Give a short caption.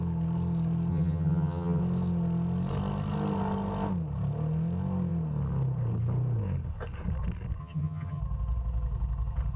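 Arctic Cat Mud Pro ATV engine revving up and down while the quad is towed out of the mud on a rope.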